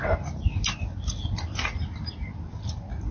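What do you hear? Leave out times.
Sucking snail meat out of freshwater snail shells.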